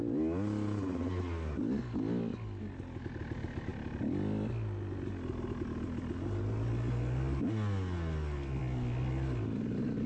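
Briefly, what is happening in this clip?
KTM dirt bike engine riding snowy single track.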